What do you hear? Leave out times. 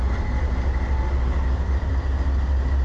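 A passenger train standing at the platform with its diesel engine running: a steady low rumble with a faint steady whine above it.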